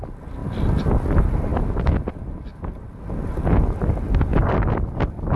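Wind buffeting the microphone of a camera on a recumbent trike riding along a road: a loud, gusty rumble that grows louder about three and a half seconds in.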